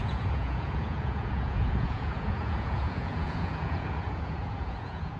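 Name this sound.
traffic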